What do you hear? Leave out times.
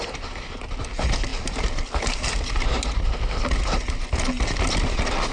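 Mountain bike descending a rocky dirt trail at speed: tyres crunching over dirt and stones, with irregular rattling knocks from the bike and a low rumble of wind on the microphone.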